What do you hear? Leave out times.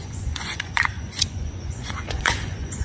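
A few sharp metallic clicks.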